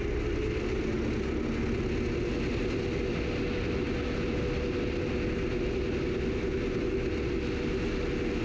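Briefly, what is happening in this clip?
Homemade go-kart's swapped-in 18 hp engine running under load.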